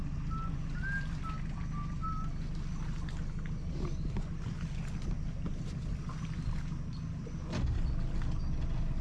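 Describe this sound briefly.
A small boat's outboard motor idling with a steady low hum.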